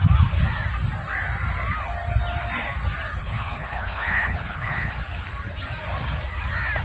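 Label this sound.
crow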